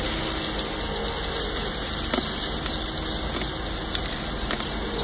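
Semi truck's engine running at a distance, a faint low hum under steady background noise.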